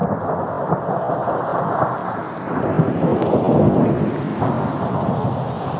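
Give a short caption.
Thunderstorm: a continuous low rumble of rolling thunder with rain.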